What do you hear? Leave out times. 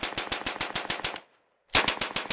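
A 1944 M3 'grease gun' submachine gun firing .45 ACP on full auto in three bursts of rapid, evenly spaced shots at its slow rate of fire.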